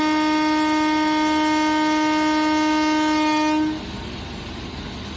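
A train horn sounds one long, steady blast that cuts off about three and a half seconds in. It gives way to the steady running noise of a train.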